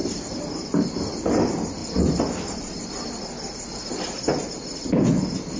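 Crickets chirring in a steady, fast-pulsing high trill, with a few handling knocks over it and one louder thump about four and a half seconds in.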